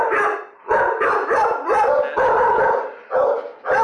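Dog barking in a fast, loud run of short barks, about two or three a second.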